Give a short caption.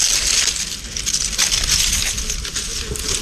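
Dry leaves and brush crackling and rustling.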